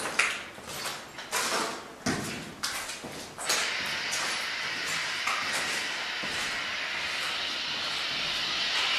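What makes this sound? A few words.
radio static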